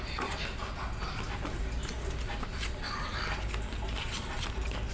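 Handling noise from a cardboard gift box and a folded paper manual: two sharp taps right at the start, then light scattered rustling and ticking.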